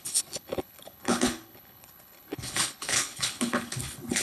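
Plastic highlighter pens clicking and clattering as they are picked out of a set and handled, with one sharp louder knock about a second in, then a quick run of clicks and rustling.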